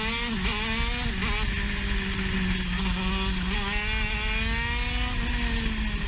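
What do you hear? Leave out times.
Racing kart engine heard from on board, its revs climbing along the straights and dropping off into the corners.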